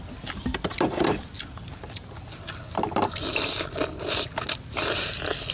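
Eating sounds: scattered clicks and smacks of chewing and handling prawns and lettuce wraps, with a stretch of rustling about three seconds in.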